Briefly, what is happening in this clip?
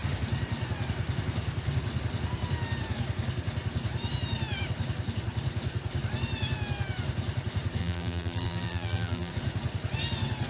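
A kitten mewing again and again: short, high calls that fall in pitch.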